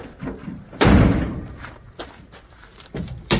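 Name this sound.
truck tailgate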